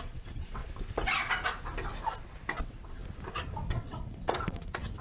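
Metal spatula scraping and stirring a dry mix of roasted flour, gram flour and jaggery around a metal kadai, in irregular scrapes and clinks against the pan.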